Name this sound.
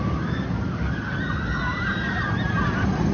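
roller coaster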